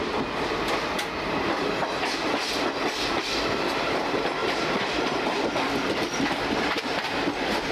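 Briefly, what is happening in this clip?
Deccan Queen passenger coach rolling out of a station, heard from its open doorway: steady wheel-on-rail running noise with repeated clicks over the rail joints.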